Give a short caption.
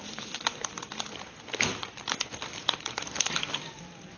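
Irregular soft crackling and clicks.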